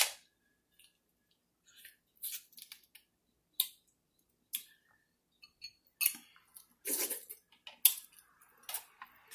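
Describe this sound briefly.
Cooked crab-leg shells snapped and cracked apart by hand in a run of sharp cracks.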